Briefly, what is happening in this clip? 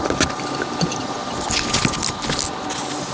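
Wooden boards being picked up and handled, with irregular knocks, clicks and scrapes of wood against wood.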